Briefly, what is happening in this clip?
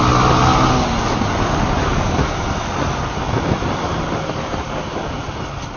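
Honda CBR125 motorcycle's single-cylinder four-stroke engine under way.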